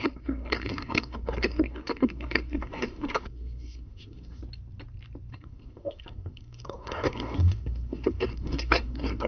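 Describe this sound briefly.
Close-miked chewing and mouth sounds of someone eating soft bread, with many small wet clicks.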